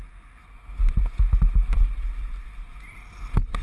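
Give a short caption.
Downhill mountain bike ridden fast over a dirt trail, heard from a helmet-mounted GoPro: wind buffeting the microphone as a low rumble, tyres running over dirt, and frequent sharp knocks and rattles from the bike over bumps.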